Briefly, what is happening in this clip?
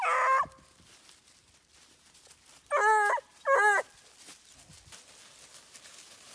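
Young hunting hound giving tongue on a scent: three short, pitched baying cries.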